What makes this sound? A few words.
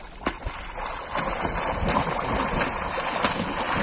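swimmer splashing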